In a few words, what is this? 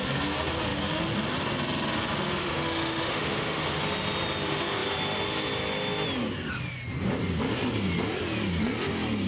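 car engine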